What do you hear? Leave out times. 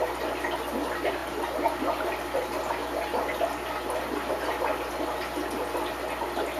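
Aquarium water running and bubbling steadily, with a dense crackle of small pops throughout.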